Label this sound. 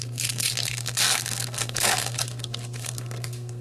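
foil wrapper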